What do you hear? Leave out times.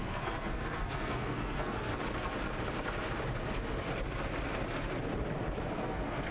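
A Ryko SoftGloss XS 2 automatic car wash at work: red foam brushes scrub across an SUV's body and windows while water sprays down, heard from inside the cabin as a steady wash noise over a low rumble.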